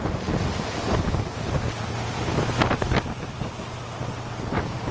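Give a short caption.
Wind buffeting a camera microphone moving at highway speed, over a steady low drone of road and engine noise.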